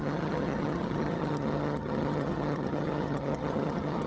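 A 2003 Kawasaki ZX-6R's inline-four engine running at a steady cruising speed, its pitch holding level, under rushing wind noise on the helmet-mounted microphone.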